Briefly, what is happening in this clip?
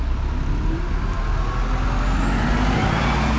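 City transit bus driving.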